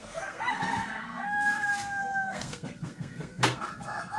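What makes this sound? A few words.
rooster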